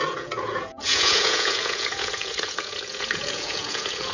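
Whole cumin, bay leaves and dried chillies stirred in hot oil in an aluminium pressure cooker, a utensil scraping the metal. About a second in, a loud, steady sizzle starts as chopped red onions go into the hot oil and fry.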